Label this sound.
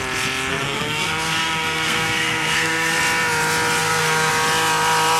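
tractor engine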